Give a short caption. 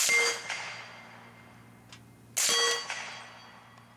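Suppressed .300 Blackout AR-15 firing.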